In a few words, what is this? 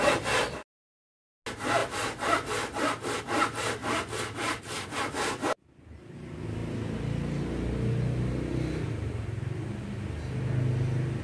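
handsaw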